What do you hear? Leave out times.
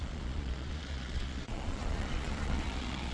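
Road traffic on a rain-soaked street: cars passing with their tyres hissing on the wet road over a steady low rumble.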